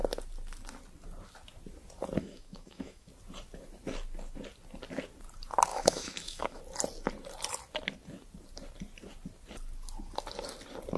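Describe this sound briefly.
Close-miked eating of chocolate-coated sweets, a round chocolate marshmallow cookie treat and chocolate-dipped filled mochi balls: crunchy bites and steady chewing with many small mouth clicks.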